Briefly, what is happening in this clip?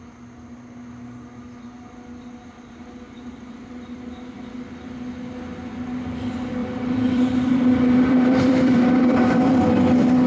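ET22 six-axle electric freight locomotive approaching.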